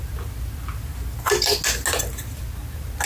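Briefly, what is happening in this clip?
Plastic wiring-harness connectors being handled and pushed onto R35 GT-R ignition coils, clicking into place, with wires rustling. The clicks come in irregular clusters with short pauses between them.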